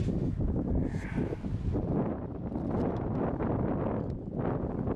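Wind buffeting an action camera's microphone: a loud, gusting low rumble, with a short higher sound about a second in.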